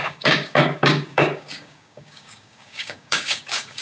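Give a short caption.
A deck of tarot cards shuffled by hand.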